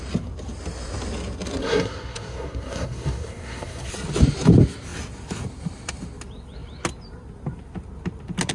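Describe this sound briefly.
Honeybees buzzing around a hive, with scattered knocks and clicks.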